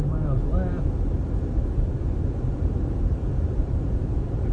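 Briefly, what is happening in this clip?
Steady low rumble of tyre and road noise inside the cabin of a Tesla Model S 85D driving at about 35 mph, with no engine note from the electric drivetrain.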